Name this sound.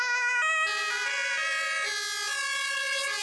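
ambulance siren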